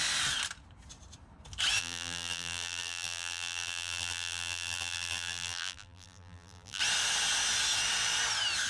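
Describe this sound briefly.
Hand-held drill spinning a wire wheel against the open face of a rear differential housing.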